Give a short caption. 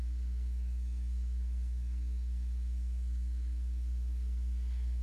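Steady low electrical mains hum on the recording, with no other sound over it.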